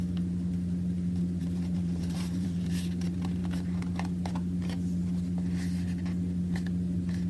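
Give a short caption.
Sheet of paper being handled and creased by hand into accordion folds: scattered short rustles and crackles, over a steady low hum.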